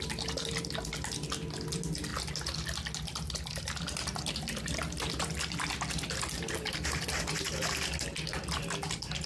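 Water from a bathroom sink faucet trickling into the basin: a rapid, irregular patter of drops over a faint low steady hum.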